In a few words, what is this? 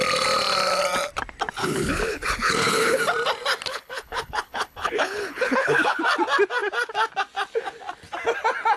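burp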